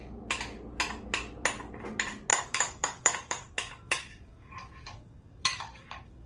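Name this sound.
mixing bowl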